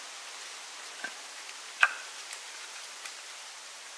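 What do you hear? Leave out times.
Short wooden knocks and clacks of cut log pieces being handled and set down.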